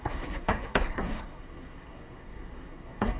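Chalk writing on a blackboard: a quick run of short scratching strokes starting about a third of half a second in and lasting about a second, then another run near the end.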